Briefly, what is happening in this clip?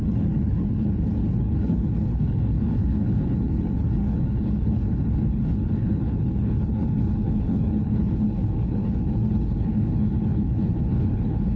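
Boeing 737-800's CFM56-7B26E turbofan engines at takeoff thrust, heard from the cabin during the takeoff roll and lift-off: a deep steady rumble with steady whining fan tones over it.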